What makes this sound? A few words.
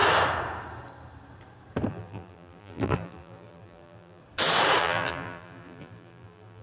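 gunshot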